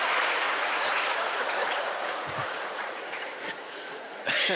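Audience applause fading away over the first few seconds, then a short, loud burst of laughter near the end.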